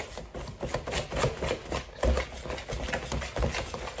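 A spoon stirring thick chocolate cake batter in a bowl, with quick, irregular knocks and scrapes against the bowl.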